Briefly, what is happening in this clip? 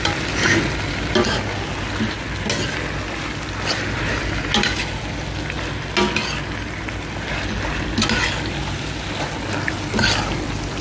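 Metal slotted spoon stirring chicken pieces in a stainless steel pot, knocking and scraping against the pot at irregular intervals. Food sizzles steadily underneath.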